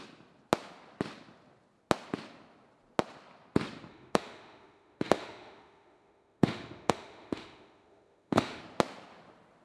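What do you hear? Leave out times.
Fireworks display.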